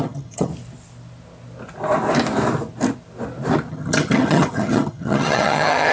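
A few clicks as buttons on a PID temperature controller are pressed, then about three-quarters of the way in a Drill Master heat gun switches on: its fan motor spins up with a brief rise in pitch and settles into a steady whine. The controller is powering the heat gun through a solid-state relay because the enclosure, at 18 °C, is far below the 70 °C setpoint.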